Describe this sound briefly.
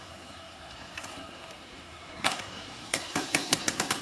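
Hydraulic breaker on a mini excavator hammering concrete in rapid, steady blows.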